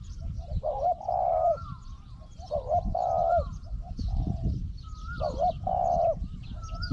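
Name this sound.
dove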